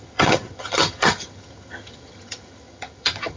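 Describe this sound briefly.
A series of light clicks as the screwdriver's twisting piece is turned.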